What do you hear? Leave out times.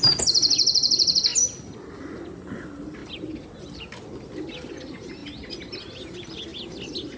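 Racing pigeons cooing low and wavering, with small birds chirping high above.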